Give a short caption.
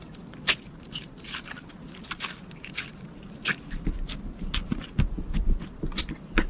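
Slime with clay mixed into it being squeezed, kneaded and pressed by hand, giving faint, irregular little clicks and crackles.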